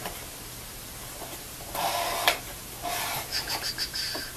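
Cardboard toy box and clear plastic tray being handled as the figure's tray is slid out: rustling and scraping with a sharp click about halfway through, a short high squeak, and a few small clicks near the end.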